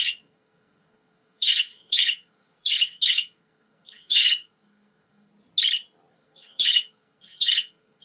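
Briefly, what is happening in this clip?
Budgerigar calling.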